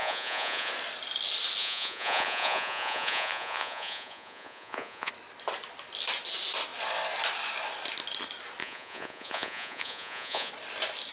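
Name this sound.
toy mouse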